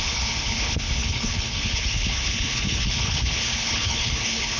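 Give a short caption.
FDM 3D printer running: a steady hum from its fans and stepper motors.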